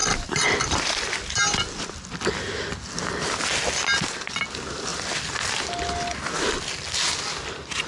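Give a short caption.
Gloved hands digging out soil and loose stones beneath a rock, with many small sharp clicks and knocks as stones strike one another.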